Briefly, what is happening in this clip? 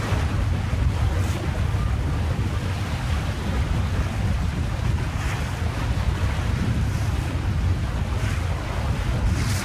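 Wind buffeting the microphone on a small trailer-sailer yacht under sail in a fresh breeze, with the rush and splash of water along the hull as it works through a choppy sea.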